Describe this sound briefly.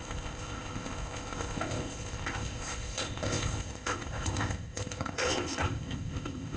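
Cooking-pot and utensil sounds: clattering and scraping against a metal pot.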